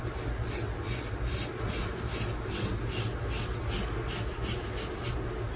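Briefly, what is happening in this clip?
Gem Micromatic single-edge safety razor with a GEM Professional blade scraping through three days' stubble under lather: faint, crisp rasping strokes in quick runs.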